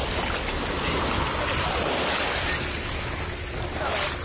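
Small sea waves washing onto a pebble shore as a steady surf hiss, with wind rumbling on the microphone.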